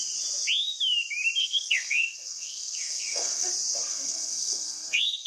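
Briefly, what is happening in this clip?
Male orange-headed thrush singing.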